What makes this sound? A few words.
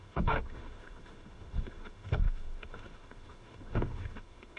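kayak paddle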